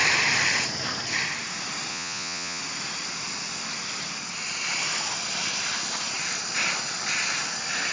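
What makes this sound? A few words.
spray can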